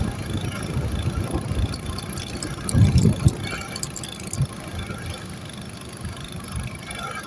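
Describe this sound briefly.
Small wheels of a scooter-like ride rolling along asphalt, a low uneven rumble that swells several times.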